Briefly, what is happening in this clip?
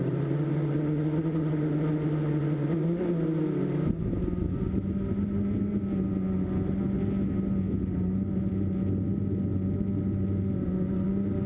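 Blade 350 QX quadcopter's four electric motors and propellers humming steadily in flight, heard from the onboard camera.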